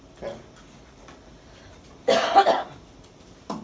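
A person coughs once, loudly, about two and a half seconds in, with a shorter, fainter sound near the end.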